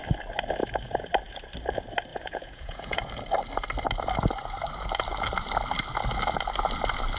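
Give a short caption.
Underwater sound picked up by a submerged camera.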